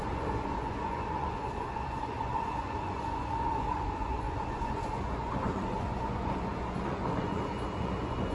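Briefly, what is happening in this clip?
Inside a C751B MRT train running between stations.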